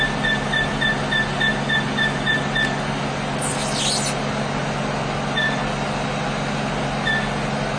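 808 nm diode laser hair-removal machine beeping rapidly, about four short beeps a second, as the handpiece fires pulses, then falling silent about three seconds in. A brief rustle follows, then two single beeps from the touchscreen being pressed, over the machine's steady low running hum.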